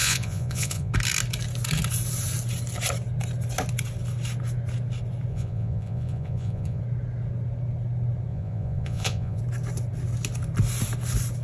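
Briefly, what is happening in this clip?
Paper being handled: a tape runner scraping adhesive onto scrapbook paper, with paper and wax paper crinkling and pieces being smoothed down in short, irregular bursts and a few sharp clicks. A steady low hum runs underneath.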